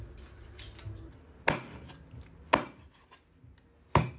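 A cleaver chopping a raw chicken into pieces on a wooden cutting board: three hard chops about a second apart, with a few lighter knocks before them.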